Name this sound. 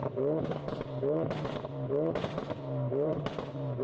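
car exhaust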